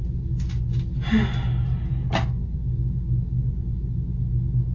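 Steady low room hum, with a few soft clicks as hands work at the hair behind the neck and a short breathy sigh about one and a half seconds in, then one sharper click.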